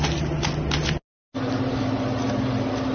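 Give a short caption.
A steady low mechanical hum with scattered sharp clicks and taps of a knife and hands working on a plastic cutting board.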